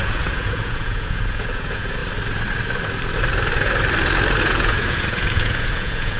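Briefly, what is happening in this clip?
Go-kart engine running as heard from an onboard camera on the kart, its pitch rising with throttle at times, under a steady rush of air and spray noise.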